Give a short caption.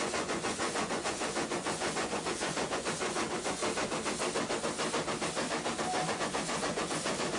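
Narrow-gauge steam locomotive ÖBB 298.52 working.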